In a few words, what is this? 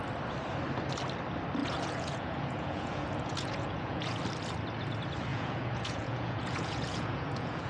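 oars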